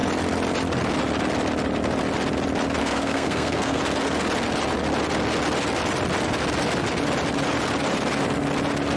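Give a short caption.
Yamaha Serow 225's single-cylinder four-stroke engine running through an RSV aftermarket muffler, fed by a Sudco PWK28 flat-slide carburetor.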